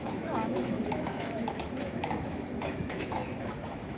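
Busy pedestrian street: passers-by talking, with irregular sharp clacks of steps on the stone paving, a few a second.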